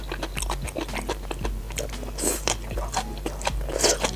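Biting and chewing deep-fried scallion hearts off a skewer, picked up close: a quick run of small crunches and mouth clicks.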